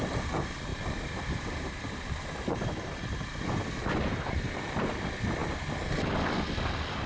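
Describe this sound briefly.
Hero Xpulse 200 motorcycle's single-cylinder engine running under way, heavily mixed with wind buffeting on the microphone.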